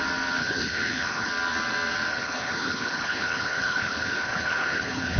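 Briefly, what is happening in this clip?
Angle grinder with a thin cut-off wheel cutting through rectangular steel tubing clamped in a vise.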